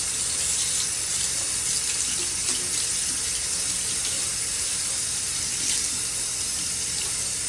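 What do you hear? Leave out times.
Kitchen faucet running into a stainless steel sink, the stream splashing over a wig held under it and being worked by gloved hands.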